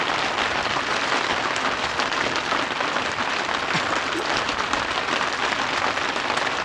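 A steady, even hiss of background noise, with a few faint light clicks.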